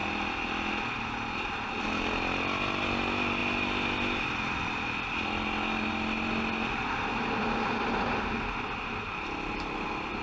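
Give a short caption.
KTM 525 XCW single-cylinder four-stroke dirt bike engine running under way, its revs rising and falling again and again with throttle and gear changes.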